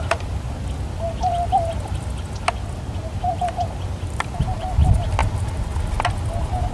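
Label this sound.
bird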